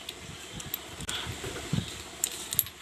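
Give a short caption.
Metal clinks and rattles of a tubular spark plug socket being worked by hand on a Yamaha Vega R motorcycle's cylinder head, unscrewing the spark plug.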